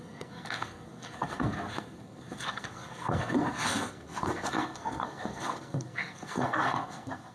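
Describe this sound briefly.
A small Maltese and a larger hound play-fighting.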